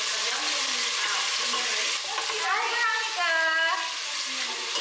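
Food sizzling and frying in a steel pot on a gas stove while it is stirred with a wooden spoon, a steady hiss.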